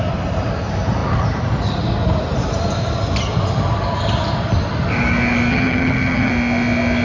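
Echoing sports-hall din of an indoor volleyball game: ball hits and bounces on the hardwood floor amid general court noise. About four and a half seconds in, a steady horn tone starts and holds for about two and a half seconds.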